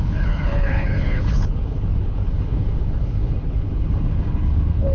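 Motorhome driving slowly over a rough, unpaved gravel road, heard from inside the cab: a steady low rumble of engine and tyres. About half a second in there is a short high-pitched tone lasting about a second.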